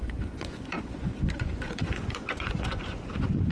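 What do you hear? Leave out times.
Dry bamboo being handled and worked at a lashed joint.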